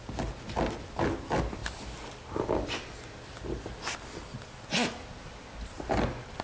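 A puppy making short sounds right at the microphone: a string of brief separate bursts, the loudest about five seconds in.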